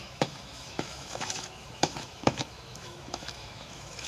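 Spatula stirring thick whipped egg batter in a plastic bowl, with irregular light knocks and scrapes of the spatula against the bowl, roughly two or three a second.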